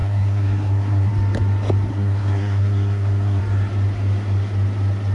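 Steady low electrical hum of a koi pond's pumps and filtration equipment running, with a couple of faint clicks a little under two seconds in.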